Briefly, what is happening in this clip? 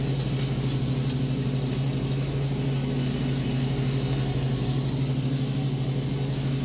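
Gravely mower's engine running steadily at mowing speed, a constant low hum with its overtones.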